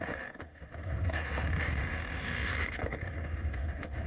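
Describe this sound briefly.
Steady wind and road rumble on a bicycle-mounted GoPro as the bike rides along asphalt.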